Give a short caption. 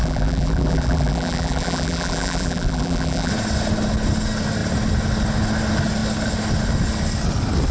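Puma-family transport helicopter hovering low: a steady, unbroken rotor and engine noise with a thin, high turbine whine over it.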